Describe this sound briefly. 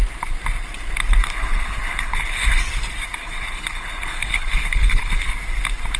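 Wind buffeting a handlebar-mounted action camera on a mountain bike as it runs fast over a rocky gravel trail: a steady rumble of wind and tyre noise with frequent sharp knocks and rattles from the bike over stones.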